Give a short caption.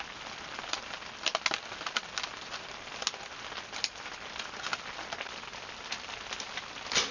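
Steady rain pattering on the tent, heard from inside.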